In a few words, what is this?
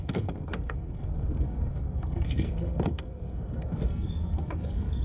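crab net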